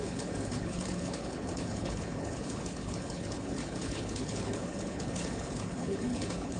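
Gas-shielded flux-cored arc welding with ESAB Dual Shield 7100 wire: the arc crackles steadily and evenly as a long continuous bead is run, over a steady low hum.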